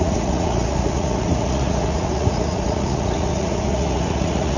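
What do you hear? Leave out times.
WLtoys A959 RC buggy with a 2838 brushless motor on a 2S LiPo running at speed, its high motor whine rising and falling as it comes close and goes away several times.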